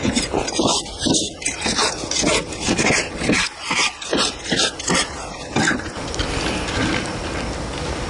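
Knife slicing through a crusty, pepper-coated steak on a board: a run of short cutting strokes for about six seconds, then it goes quiet.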